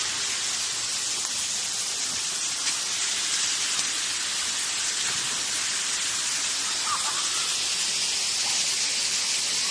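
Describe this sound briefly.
Small jungle waterfall and water running over rocks.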